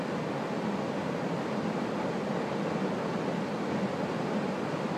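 Steady, unbroken rush of falling water from a waterfall and whitewater river, even in level throughout with no distinct splashes or other events.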